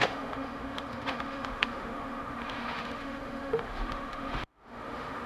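On-demand rain barrel pump running with a steady electric hum, with a few light clicks from the hose being handled. The hum cuts out briefly near the end.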